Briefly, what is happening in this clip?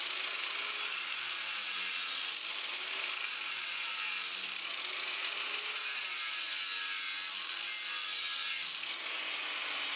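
Angle grinder disc cutting into a steel crankshaft, grinding loudly and without pause.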